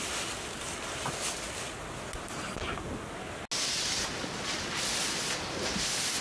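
A cloth rubbing along a steel sword blade as it is wiped down, in soft swishing strokes, with two sharp clicks about two seconds in.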